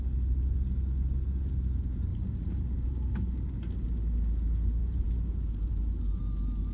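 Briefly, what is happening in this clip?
Steady low rumble of a car's engine and tyres heard inside the cabin while driving on a wet road, with scattered faint ticks.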